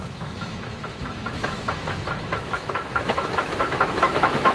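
BR Standard Class 2MT 2-6-0 steam locomotive No. 78018 approaching with its train and growing steadily louder, with a rapid run of sharp beats and hiss from the engine.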